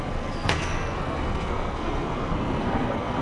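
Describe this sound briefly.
City street ambience: steady traffic noise mixed with indistinct voices.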